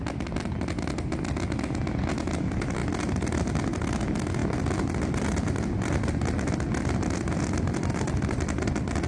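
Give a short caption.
A fireworks display's aerial shells bursting in a dense, unbroken barrage, the cracks and booms running together over a heavy low rumble. It is the nonstop volley typical of a finale.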